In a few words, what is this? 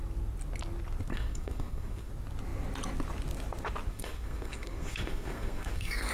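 e-cigarette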